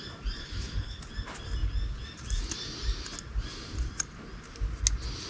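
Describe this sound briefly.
Hands pulling and snapping fine copper winding wire off a small microwave motor's plastic bobbin: scattered light clicks and handling thumps.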